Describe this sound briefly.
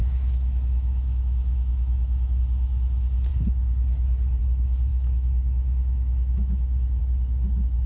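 2022 Jeep Wagoneer's 5.7-litre Hemi V8 idling steadily, a low even hum, with a few light clicks of hands on the interior trim.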